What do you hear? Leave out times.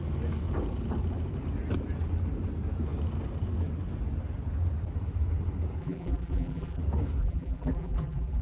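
Steady low mechanical hum from a large moored motor yacht's onboard machinery, with scattered light knocks and clicks.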